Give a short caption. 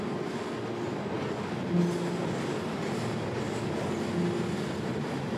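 Freight train running noise heard from aboard a freight car crossing a steel truss bridge: a steady rumble and rattle of the car on the rails.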